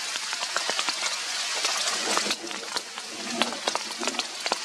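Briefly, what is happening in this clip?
Steady rain falling through tree foliage, a continuous hiss dotted with many sharp ticks of drops striking leaves and branches.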